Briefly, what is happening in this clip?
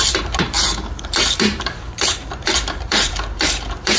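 Socket ratchet clicking in short runs as fasteners are worked.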